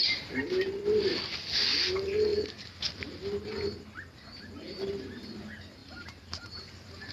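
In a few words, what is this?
pigeon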